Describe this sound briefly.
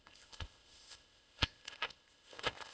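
Hens pecking at a cardboard glue trap holding a mouse.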